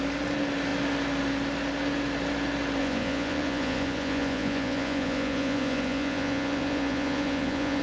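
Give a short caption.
Caterpillar backhoe loader's diesel engine running at a steady speed while its hydraulic arm digs and dumps, a constant hum that wavers slightly in pitch a few times as the load changes.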